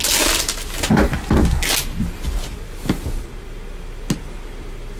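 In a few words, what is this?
card pack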